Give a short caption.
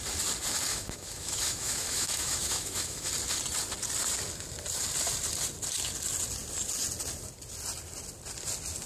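Puppies scrambling through dry fallen leaves: irregular rustling and crunching of leaf litter under their paws.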